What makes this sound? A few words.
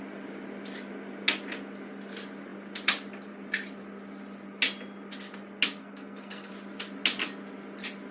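dishes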